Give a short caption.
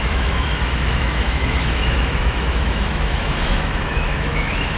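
Bombardier M5000 Metrolink tram creeping slowly into a street-level tram platform, heard as a steady low rumble with outdoor city noise.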